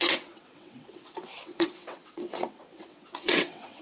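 Wooden clacks and knocks from a rigid heddle loom as the heddle and a wooden pickup stick are shifted to open the shed: four sharp knocks with a few fainter taps between, the loudest about three-quarters of the way through.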